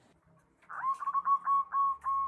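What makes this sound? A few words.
zebra dove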